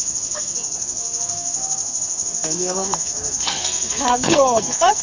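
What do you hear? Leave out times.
Cicadas buzzing in a steady, high, continuous drone, with scattered sharp knocks and some faint rising-and-falling calls.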